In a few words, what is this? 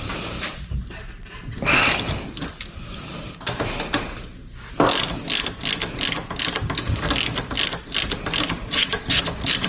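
ratchet wrench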